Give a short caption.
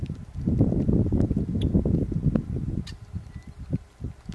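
Wind buffeting the microphone in uneven gusts.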